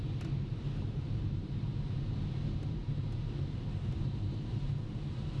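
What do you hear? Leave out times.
Steady rush of airflow over a glider's closed canopy, heard from inside the cockpit on final approach, with a deep rumble of wind buffeting.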